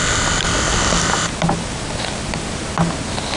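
Camcorder zoom motor whirring with a steady high whine that cuts off about one and a half seconds in. Several sharp clicks and taps from handling the camera follow, the loudest two near the end.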